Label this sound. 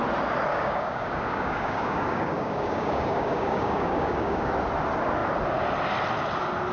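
traffic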